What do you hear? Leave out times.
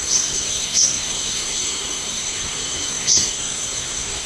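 Outdoor ambience.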